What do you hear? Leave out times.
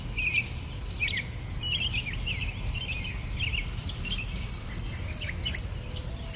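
Nature ambience: small birds chirping in quick repeated calls over a low background rumble.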